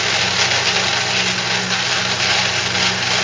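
Electric blade coffee grinder running steadily, its motor humming while the blades grind whole spices: mixed peppercorns, toasted cardamom and cumin.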